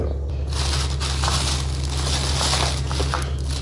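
Crinkling and rustling of a plastic bag as jars of jam and canned fruit are handled and taken out, with small ticks in it.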